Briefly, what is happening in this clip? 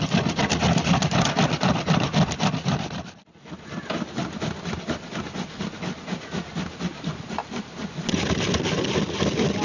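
Carrots being grated by hand on two stainless steel graters at once: fast, rhythmic rasping strokes.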